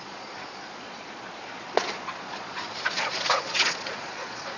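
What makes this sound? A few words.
puppy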